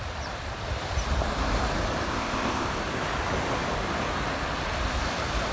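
Steady wash of gentle surf on a sandy beach, with wind rumbling on the microphone.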